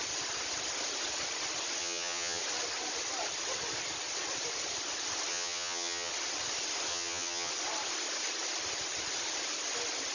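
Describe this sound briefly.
Waterfall water falling and splashing in a steady, even rush.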